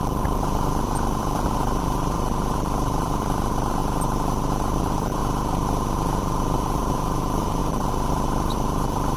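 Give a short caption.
A motor running steadily at an even drone that never changes, with constant thin electrical whine tones above it.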